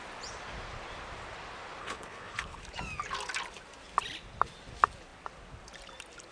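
Water sloshing in a metal bucket as a hand works in it, followed by a few sharp drips, over faint outdoor ambience.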